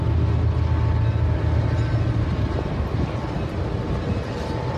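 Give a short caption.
Ellis & Eastern diesel locomotive's horn sounding the grade-crossing signal: long, long, short, long. The locomotive's engine rumbles underneath. After the last blast the engine and the rolling cars of the passing freight train go on.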